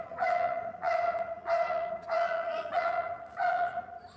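Police K-9 Belgian Malinois barking in an even rhythm, about seven sharp, high-pitched barks a little over half a second apart, stopping near the end. It is guard barking at a decoy in a bite suit while the dog holds a down.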